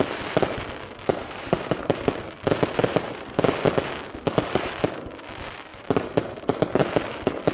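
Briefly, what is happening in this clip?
Aerial fireworks display: a dense, continuous run of shell bursts and crackling.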